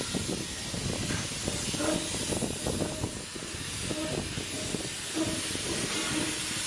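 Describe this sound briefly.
Spray gun hissing steadily as it sprays EonCoat corrosion-resistant coating onto the welded joints of a steel frame, with an uneven low rumble underneath.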